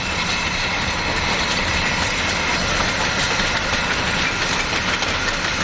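Narrow-gauge steam tank locomotive working a passenger train past, its exhaust and the wheels on the rails running steadily and growing slightly louder as it approaches.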